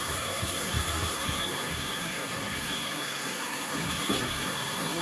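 iRobot Roomba 960 robot vacuum running over a hardwood floor: a steady hum of its motors and brushes with several held tones, and a single knock a little over four seconds in.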